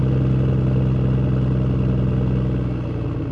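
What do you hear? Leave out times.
Tractor engine running under load, its pitch slowly swelling and easing.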